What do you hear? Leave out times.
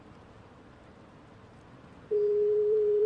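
Telephone ringback tone.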